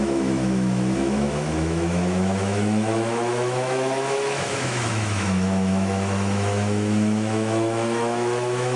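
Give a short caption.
Turbocharged four-cylinder engine of a 2003 Mitsubishi Lancer Evolution with a 20G turbo, pulling hard under load on a chassis dyno.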